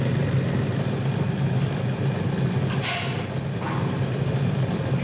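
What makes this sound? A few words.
coil winding machine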